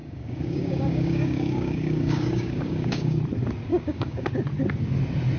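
A motor vehicle engine running nearby, a steady low hum, with a few short clicks near the middle.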